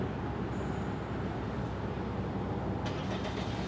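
Steady low rumble of an idling vehicle engine, with a faint rustle of paper from about one to two seconds in.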